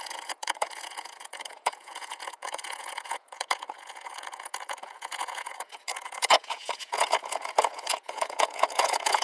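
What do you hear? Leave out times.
Gloved hands working the heavy cables and terminals of an RV transfer switch in a metal compartment.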